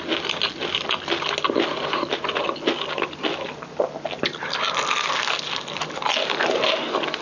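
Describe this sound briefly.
Close-miked crunching and chewing of crispy fried fish and chips: a steady run of crisp bites with crackly chewing between them.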